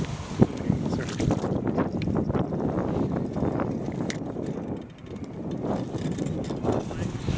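Wind buffeting the microphone outdoors: a steady low rumbling rush with a few small clicks and handling knocks, and faint indistinct voices under it.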